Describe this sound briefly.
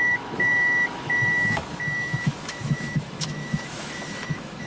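Toyota van's reverse warning beeper sounding in the cabin.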